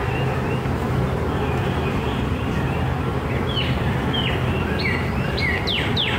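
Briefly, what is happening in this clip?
Honeybees buzzing steadily around an opened hive.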